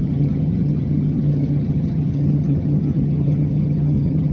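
Jet airliner cabin noise in flight: the steady low rumble of engines and rushing air, heard from inside the cabin.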